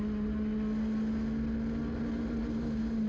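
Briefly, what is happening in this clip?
Honda Civic's four-cylinder engine, heard from inside the cabin under hard acceleration on an autocross course.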